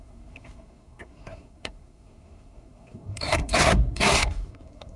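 Ratchet tightening the steering wheel's centre bolt in five short bursts, starting about three and a half seconds in, after a few faint clicks.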